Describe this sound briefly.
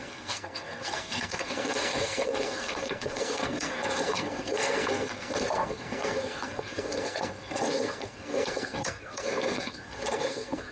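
Drain inspection camera's yellow push cable being worked by hand at its reel.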